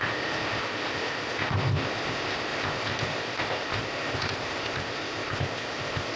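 Lock pick working the pins of a MILA Evolution euro profile cylinder: scattered faint metallic ticks and clicks, with a louder pair of clicks about one and a half seconds in.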